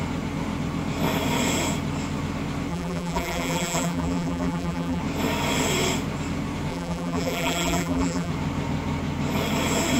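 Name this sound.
snoring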